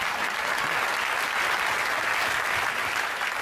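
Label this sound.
audience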